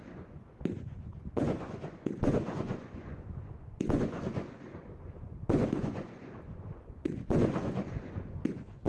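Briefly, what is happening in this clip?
A 16-shot consumer firework cake firing its shots one after another.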